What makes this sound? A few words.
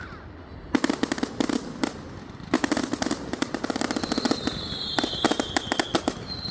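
fireworks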